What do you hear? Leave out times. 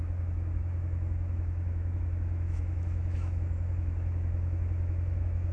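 Chevrolet Corvette C7 Stingray's 6.2-liter V8 idling steadily in park, a constant low hum heard from inside the cabin. Over it come a few sharp clicks of interior lids and latches.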